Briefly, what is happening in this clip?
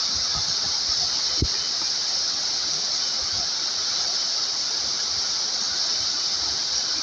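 Waterfall running.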